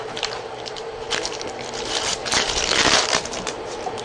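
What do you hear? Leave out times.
Foil wrapper of a Topps Chrome jumbo baseball card pack being torn open and crinkled by hand. It comes in several irregular crackling bursts.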